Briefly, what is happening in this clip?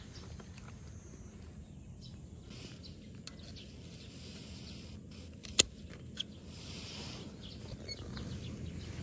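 Spring-loaded pruning shears snipping through a watermelon's stem to harvest it.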